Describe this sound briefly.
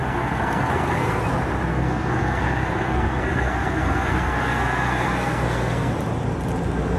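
Heavy diesel trucks passing one after another, with a few cars among them; each one's engine noise swells as it nears and fades as it goes by, several times over.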